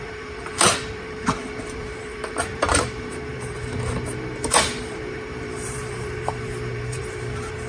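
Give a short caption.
Sheet-metal cover of a Garmin GNS480 unit clicking and clattering against the chassis as it is worked loose and lifted off.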